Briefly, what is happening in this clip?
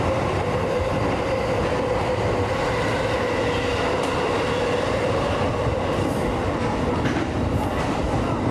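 JR East E233 series electric train running at speed through a tunnel, heard from the leading cab: a steady rail and running roar with a constant tone in the hum, and a few faint clicks.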